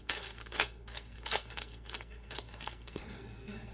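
Trading cards and their pack wrappers being handled: a string of short crinkling, rustling snaps that thin out after about three seconds.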